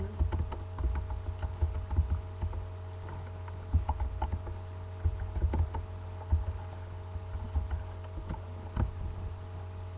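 Soft, irregular knocks and thumps close to the microphone over a steady low electrical hum.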